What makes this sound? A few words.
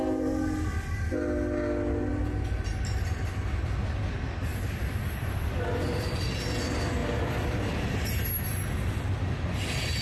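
freight train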